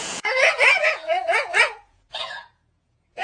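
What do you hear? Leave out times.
Shiba Inu barking and yowling in short, pitched bouts, four in a row with brief silences between them.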